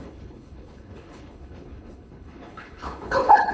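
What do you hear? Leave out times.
A trainer's vocal 'pop-pop' interrupter cue.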